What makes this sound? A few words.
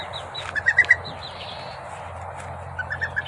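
bird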